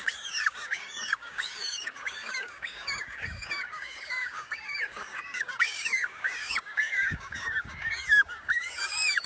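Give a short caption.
Din of a pelican and cormorant breeding colony: many birds calling at once, short overlapping calls running on without a break.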